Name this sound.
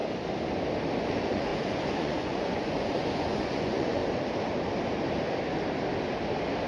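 river rapids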